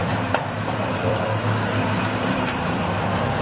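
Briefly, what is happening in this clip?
Heavy machinery's diesel engine running steadily under load, with a few short sharp cracks.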